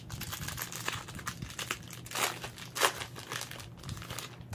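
Plastic wrapper of a football trading-card pack being torn open and crinkled by hand, the loudest crackle about three seconds in.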